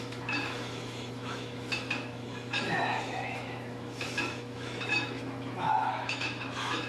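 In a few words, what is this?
weight stack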